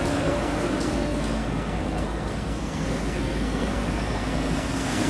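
Wacker Neuson TH412 telehandler's diesel engine running steadily while it works its bucket, tipping a load of concrete.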